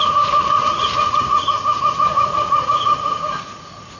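An animal's steady warbling call, one held pitch that wavers about six times a second, stopping shortly before the end.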